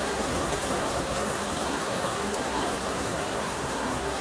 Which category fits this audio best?
Soundscapes > Nature